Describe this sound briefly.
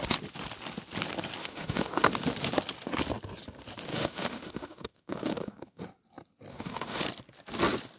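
Dry fallen leaves crackling and crunching close to the microphone in irregular stretches with short pauses, as someone moves about in the leaf litter.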